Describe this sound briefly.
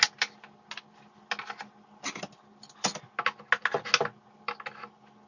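Steel hand tools (files, a rasp, chisels, small saws) being set into the wooden racks of a tool cabinet door: irregular clinks, taps and knocks of metal against wood and metal holders, over a faint steady hum.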